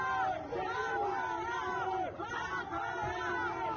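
A street crowd shouting and yelling over one another, many raised voices at once.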